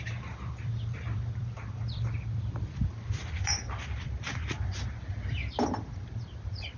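Three sharp clinks of tea things being handled at a samovar, the first ringing briefly, over a steady low hum.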